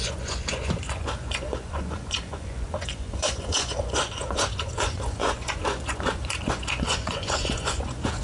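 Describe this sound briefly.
Close-up eating by hand: wet chewing and lip-smacking on rice, smoked tuna and egg in curry sauce, with many sharp clicks and smacks.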